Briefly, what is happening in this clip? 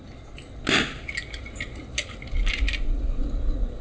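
A bottle of Prosecco is opened.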